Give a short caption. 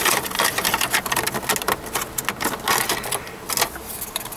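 Plastic dashboard trim of a Volvo 240 being handled and pressed into place by hand.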